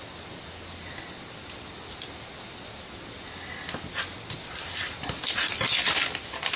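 Thin clear plastic pocket sheet crinkling and crackling as washi tape is handled and pressed down along it by hand. The first half is mostly quiet with a couple of small clicks; a run of crackly rustles comes in the second half.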